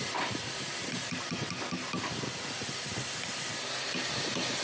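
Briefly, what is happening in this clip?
Wood chisel cutting and levering chips out of a mortise in a tree-stump slab: irregular scraping clicks and taps over a steady hiss.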